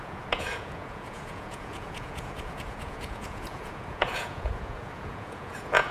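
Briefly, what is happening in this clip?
Chef's knife slicing fennel on a plastic cutting board: a run of light, quick knife taps, with three louder knocks and scrapes against the board.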